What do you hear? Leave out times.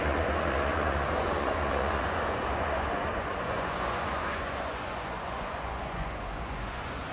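Airbus A380 jet engines running as the airliner passes: a loud, steady rumble with a low hum that slowly fades.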